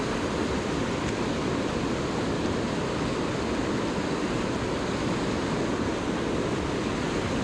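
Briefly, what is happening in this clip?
Rushing whitewater of a mountain headwater stream pouring over boulders in a small cascade: a steady, unbroken rush.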